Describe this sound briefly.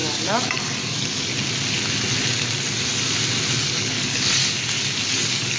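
Beef steak sizzling in a hot ridged grill pan: a steady hiss with scattered pops and crackles.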